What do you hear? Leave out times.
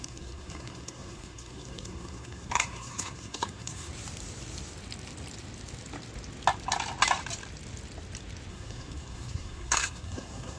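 A utensil stirring in a cooking pot, knocking and clinking against it in about eight scattered strokes over a steady hiss.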